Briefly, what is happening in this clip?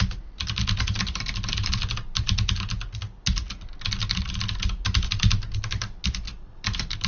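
Typing on a computer keyboard: a fast, continuous run of key clicks with a few brief pauses.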